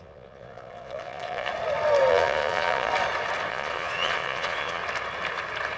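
Audience applauding in a large hall, building from about a second in and holding steady, with a few voices calling out among the clapping.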